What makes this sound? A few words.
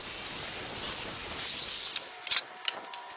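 circular saw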